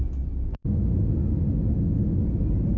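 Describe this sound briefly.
Steady loud rumble of a jet airliner heard from inside the cabin as it runs along the runway at speed.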